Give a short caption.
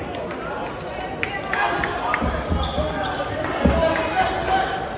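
A basketball bouncing on a hardwood gym floor now and then, over a steady murmur of spectators' voices in a large echoing gym.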